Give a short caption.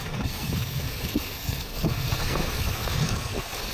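2018 YT Tues carbon downhill mountain bike descending a dirt and rock trail at speed: continuous tyre rumble on dirt with a constant clatter of chain and suspension knocks over the bumps, and wind on the action camera's microphone.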